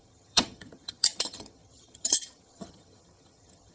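Sharp metallic clicks and clinks of pliers and a metal hose clip being worked off a washing machine's drain hose at the pump: one click about half a second in, a quick cluster a little after one second, and the loudest just past two seconds.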